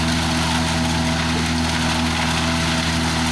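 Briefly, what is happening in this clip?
Self-loading concrete mixer's diesel engine running steadily at raised revs while the drum discharges concrete down the chute, with a thin steady whine over the engine note.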